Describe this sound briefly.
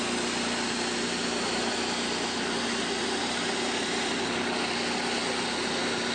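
Pressure washer running with a rotary surface cleaner spraying high-pressure water onto concrete: a steady, loud hiss over an even engine hum.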